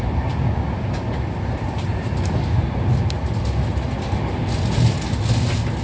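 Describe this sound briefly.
Steady rumble and rail noise of a moving InterCity passenger train, heard from inside the carriage.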